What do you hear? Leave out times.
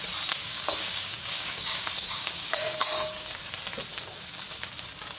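Bacon and egg fried rice sizzling in a hot wok while a metal spatula stirs and tosses it, with frequent scrapes and clicks of metal on the wok.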